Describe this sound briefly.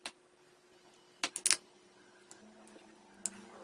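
Thin aluminium drink-can metal clicking and crinkling as it is bent by hand and snipped with scissors: a scatter of sharp clicks.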